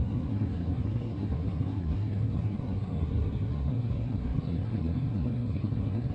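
Steady road and engine noise inside a moving car's cabin, a low rumble with a constant low hum.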